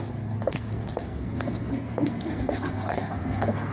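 A white mobility cane tapping on the pavement along with walking footsteps, making sharp clicks about twice a second over a low steady hum.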